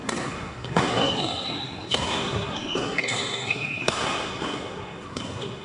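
Doubles badminton rally: rackets smack the shuttlecock about once a second, six strikes, each echoing briefly. Sneakers squeak sharply on the court floor between shots.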